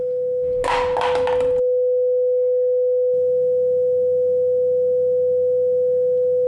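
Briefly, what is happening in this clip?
A steady pure ringing tone.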